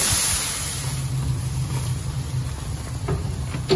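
Pork chops sizzling on a gas grill: a steady hiss, strongest in the first second, with a low hum underneath through the middle. A couple of light clicks near the end.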